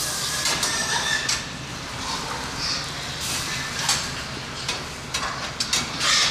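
Pigs jostling in the steel pens of an automatic hog sorting scale, with scattered sharp metallic clicks and clanks from the gates and rails over steady barn background noise.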